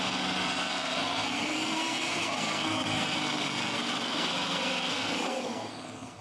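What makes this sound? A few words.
food processor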